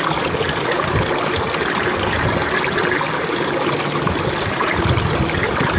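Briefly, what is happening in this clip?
Shallow river water flowing and rippling steadily.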